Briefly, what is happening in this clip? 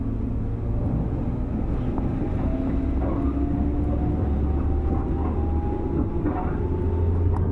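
Running sound of a JR 115 series 1000 subseries electric motor car (MoHa 114).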